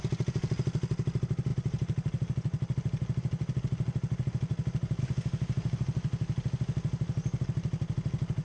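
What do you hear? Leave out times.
Motorcycle engine idling close to the microphone with a steady, even beat.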